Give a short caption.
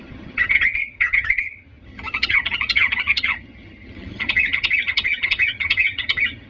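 Female yellow-vented bulbul calling.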